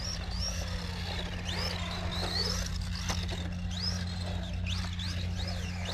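Small RC truck's 2430-size 7200kV brushless motor on 2S whining, its pitch sweeping up and down again and again as the throttle is blipped, over a steady low hum.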